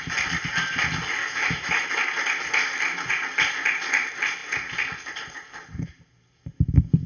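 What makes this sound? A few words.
applause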